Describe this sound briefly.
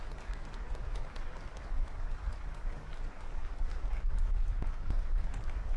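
Audience applauding: many scattered hand claps over an even hiss of clapping, with a low rumble underneath.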